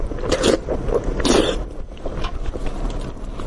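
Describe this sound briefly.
Braised pork hock being torn apart by hand in plastic gloves, with close-miked chewing. The sounds come as an irregular string of short tearing and mouth noises.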